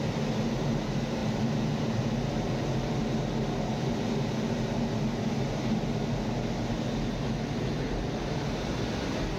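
Diesel-electric locomotive's diesel engine running steadily at its top speed of about 1070 rpm during a test run. It is a loud, even drone with no change in pitch.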